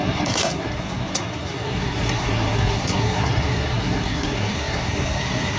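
Metal clicks from a screwdriver on the terminal screw of a power socket being wired: a sharp double click about half a second in, a lighter click a second later and a few faint ticks. A steady low rumble runs underneath.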